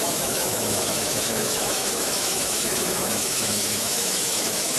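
A steady hiss, strongest in the high range, growing a little brighter about three and a half seconds in.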